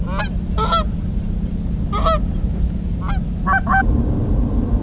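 Canada geese honking: about seven short, clipped honks in loose groups, the last few close together about four seconds in, over a steady low rumble.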